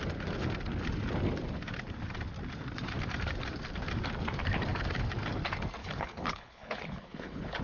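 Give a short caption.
Mountain bike descending a rocky trail: wind buffeting the helmet-mounted microphone over a constant clatter of tyres and frame jolting across loose stones.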